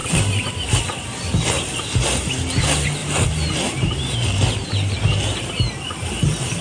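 Birds chirping, with a low hum underneath.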